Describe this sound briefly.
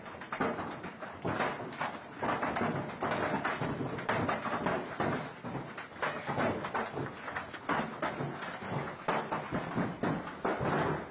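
Hailstones the size of chicken eggs pelting down in strong wind: a dense, irregular hammering of hard thuds and taps that does not let up.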